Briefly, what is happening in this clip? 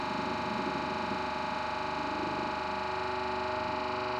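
Hydraulic press running with a steady, even hum while its ram slowly squashes a soft Play-Doh figure.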